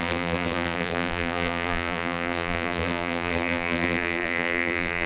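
Three-rail O-gauge model freight train rolling past: a steady rumble of metal wheels on the track with scattered light clicks, getting a little louder and hissier in the last couple of seconds as the cars run close by.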